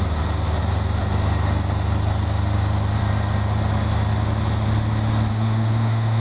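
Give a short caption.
Steady turbine noise from an Airbus A350-900.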